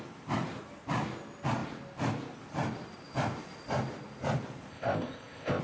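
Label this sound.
steam train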